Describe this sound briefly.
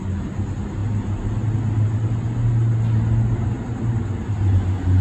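An SRT Red Line suburban electric train approaches, heard as a steady low hum over a rumble that slowly grows louder.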